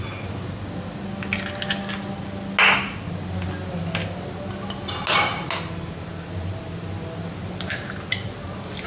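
Eggs knocked against the rim of a stainless-steel mixer-grinder jar to crack them open: a few sharp knocks with a short metallic ring. The loudest comes about two and a half seconds in, two more come close together in the middle, and a lighter one comes near the end.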